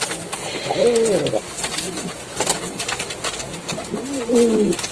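Domestic pigeon cooing twice: a rising-then-falling coo about a second in and a longer one about four seconds in.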